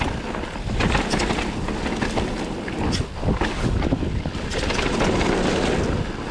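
Forbidden Dreadnought full-suspension mountain bike rolling fast down a dirt trail: tyre roar over dirt and rock with frequent knocks and rattles from the bike, and wind buffeting the chest-mounted microphone.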